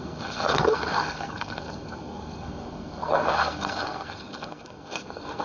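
Handling and movement noise from an angler on the move with a spinning rod: a sharp knock about half a second in and a scuffing rustle a little past halfway, over a faint steady low hum.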